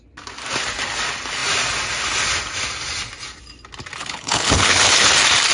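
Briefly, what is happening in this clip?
Homemade baked granola crunching and crackling on parchment paper as it is broken up by hand and moved into a glass bowl, in two long bouts with a few short crackles between.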